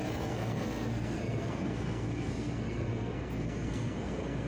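Passenger train running, heard from inside the coach: a steady low running noise of wheels on rail.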